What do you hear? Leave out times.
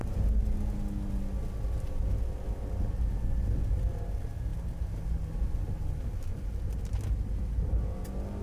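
Car engine running with a heavy low road rumble, heard from inside the cabin while driving on a wet road.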